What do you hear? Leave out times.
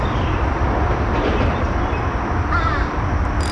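Short bird calls, several times, over a steady low background rumble.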